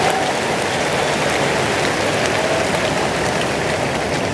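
Large congregation applauding, a dense, steady clatter of many hands that eases slightly toward the end.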